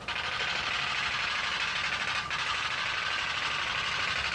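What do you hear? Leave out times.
Toy pop-pop boat's PP4V steam engine running: a rapid, steady, buzzing putter from the engine as it drives the boat.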